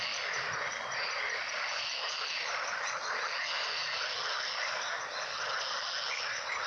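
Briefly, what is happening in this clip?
A dense chorus of many frogs croaking at once, steady and unbroken, with countless short overlapping calls.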